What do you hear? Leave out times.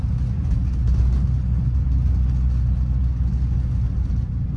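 Inside a moving 2016 Blue Bird Vision school bus: a steady low engine and road drone.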